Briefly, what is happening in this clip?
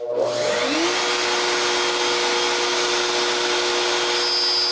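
An electric router switched on.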